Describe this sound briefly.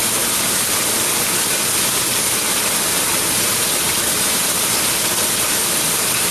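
Torrential rain falling steadily on pine trees, foliage and a dirt road: an even, unbroken hiss of rain.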